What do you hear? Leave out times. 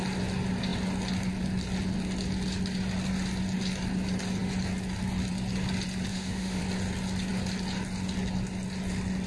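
Steady rain falling on wet paving, with a constant low hum underneath.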